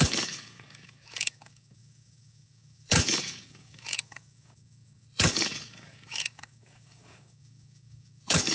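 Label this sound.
air gun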